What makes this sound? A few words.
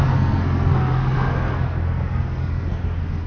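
motor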